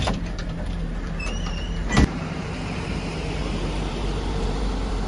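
Bus engine running steadily, heard from inside the cabin, with one sharp knock about two seconds in.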